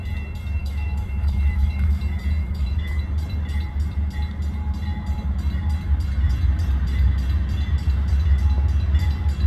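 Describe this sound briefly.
Diesel freight locomotive drawing its train slowly past, its engine running with a deep rumble while its bell dings regularly.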